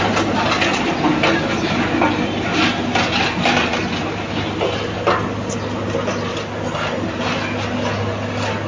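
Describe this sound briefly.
Diesel engine of a Hamm HD 99 tandem road roller running at a steady drone as the roller drives over loose gravel.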